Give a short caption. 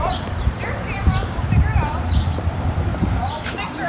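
Outdoor street ambience of bystanders talking at a distance, with irregular low thumps of footsteps and handling on a phone microphone as it is carried along.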